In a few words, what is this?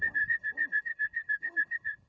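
whistling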